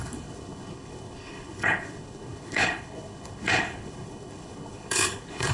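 Kitchen knife cutting through a banana onto a plastic cutting board: three sharp knocks about a second apart, then two shorter, scratchier cuts near the end.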